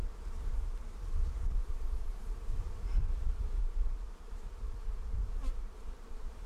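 Honeybees from an open hive buzzing steadily as a dense crowd, over an uneven low rumble.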